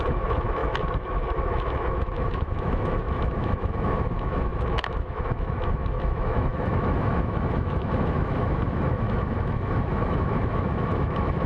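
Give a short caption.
Wind and road noise on a GoPro Hero 3's microphone on a road bike descending at speed.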